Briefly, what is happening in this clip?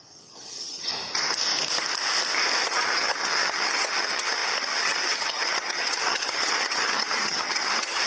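Audience applauding.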